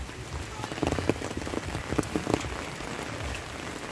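Steady rain falling on a wet road and foliage, with a scattering of louder taps from about one to two and a half seconds in.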